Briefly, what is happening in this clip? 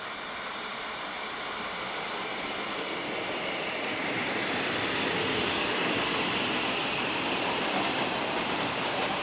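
Electric locomotive-hauled passenger train passing on the line.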